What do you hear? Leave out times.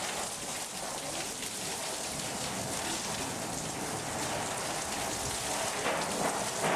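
Heavy rain pouring in a storm, a dense steady hiss.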